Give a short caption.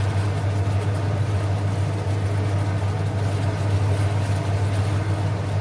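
Sweet soy and orange sauce bubbling and sizzling around chicken wings in a frying pan as it reduces and thickens into a caramel glaze, with tongs stirring through the wings in the first part. A steady low hum runs underneath.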